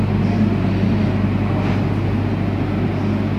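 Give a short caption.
A steady low hum over an even background of room noise, with a few faint brief rustles.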